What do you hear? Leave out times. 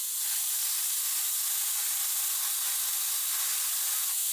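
Belt grinder's abrasive belt grinding a steel knife blade flat, held to the platen with a magnet: a steady, faint hiss.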